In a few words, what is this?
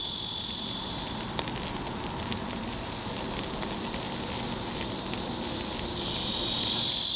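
cricket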